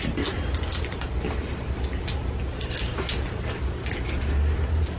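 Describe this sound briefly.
Scattered faint clicks and crackles of shrimp and crab shells being peeled by hand, over a low steady hum.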